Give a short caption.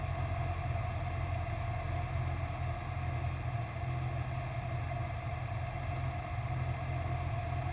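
Cessna 172's piston engine and propeller droning steadily, heard inside the cockpit on final approach.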